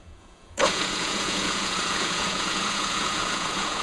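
Food processor switched on about half a second in, its motor and blade running steadily as they puree garlic, ginger and onions.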